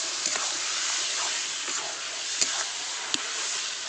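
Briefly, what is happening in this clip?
Yogurt-marinated mutton pieces sizzling in hot spiced oil in a metal wok while being stirred.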